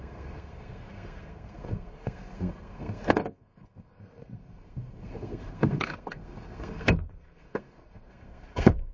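Steady wind noise, cut off by a loud thump about three seconds in, like a car door shutting. It is followed by a string of sharp clunks and clicks as the 2005 Ford Fiesta ST's doors and fittings are worked.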